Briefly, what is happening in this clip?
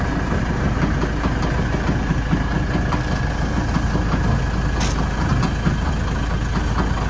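An engine running steadily, an even low drone with no change in level.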